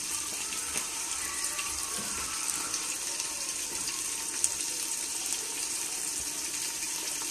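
Minced beef (keema) frying in ghee in a pot, a steady sizzle with a few faint pops. Its cooking water has dried off, so the meat is now browning in the fat.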